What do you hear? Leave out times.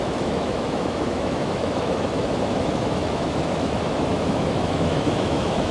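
Freight train approaching on an elevated line: a continuous low rumble and hiss.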